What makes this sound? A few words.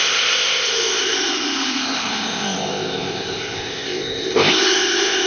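router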